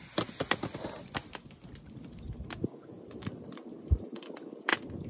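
Campfire crackling: irregular sharp snaps and pops over a faint hiss.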